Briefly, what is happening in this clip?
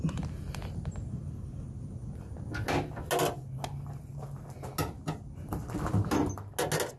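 Clicks and knocks of the removed tailgate handle mechanism and the truck's tailgate being handled.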